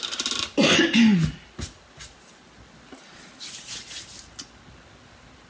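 A woman coughing briefly in the first second and a half, followed a couple of seconds later by a faint brushing noise.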